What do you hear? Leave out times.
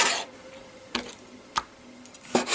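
Kitchen knife slicing raw chicken breast into small pieces on a wooden cutting board.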